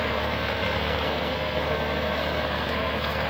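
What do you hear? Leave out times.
Massey Ferguson 7250 DI Power Up tractor's diesel engine running steadily under load as it drives a 42-blade Balwan rotavator, its blades churning the soil.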